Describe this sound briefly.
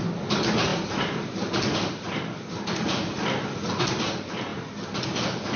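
High-speed automatic production machine running, its motor on a variable-frequency drive set to 65 Hz: a steady hum.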